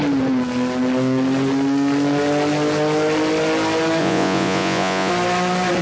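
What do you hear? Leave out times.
A 2020 Porsche 718 GT4's 4.0-litre flat-six, breathing through an Akrapovic exhaust with its particulate filter removed, pulls through the gears on a rolling road.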